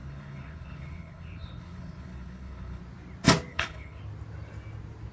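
A recurve bow is shot: the string snaps forward sharply on release about three and a half seconds in. About a third of a second later comes a second, quieter knock, the arrow striking the target.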